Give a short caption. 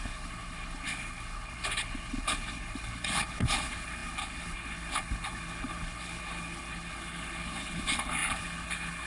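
A handful of sharp knocks and clunks from the body of a wrecked demolition-derby truck, its engine dead, as it is moved across the muddy arena.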